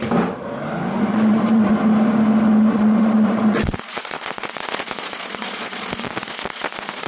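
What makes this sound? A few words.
welder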